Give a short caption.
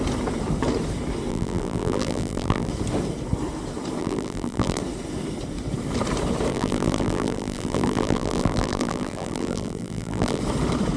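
Mountain bike riding fast down a dirt trail: tyres rolling over dirt and the bike rattling and knocking over bumps, with wind buffeting the camera microphone.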